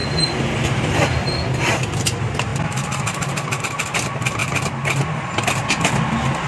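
Steady motor hum of an industrial sewing machine, with light irregular clicks and taps as it stitches leather.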